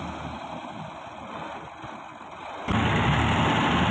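Massey Ferguson tractor's diesel engine running, at first fainter and more distant, then suddenly louder and closer about three seconds in.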